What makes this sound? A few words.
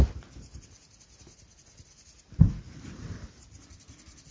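rustling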